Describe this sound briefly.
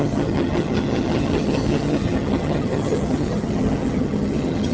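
Double-stack container well cars of a CSX intermodal freight train rolling past: a steady rumble with the clickety-clack of wheels over rail joints.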